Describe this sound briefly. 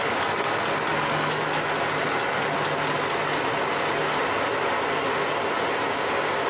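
Blowtorch flame hissing steadily on the hot end of a home-built Stirling engine, with the engine's pistons and linkage running and clattering lightly underneath.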